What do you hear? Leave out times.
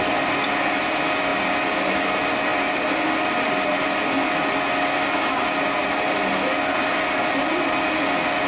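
Multi-colour 3D printer running a print: a steady mechanical whine of stepper motors and cooling fans.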